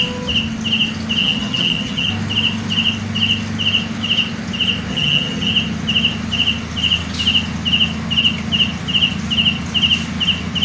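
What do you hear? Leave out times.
Stepper motors driving a vending-machine gantry whine at a steady pitch in three separate moves, each starting with a click.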